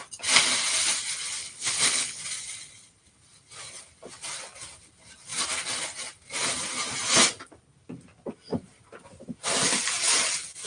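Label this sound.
plastic bag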